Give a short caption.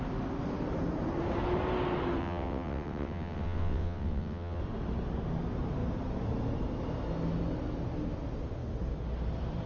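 A car's engine idling with a steady low rumble.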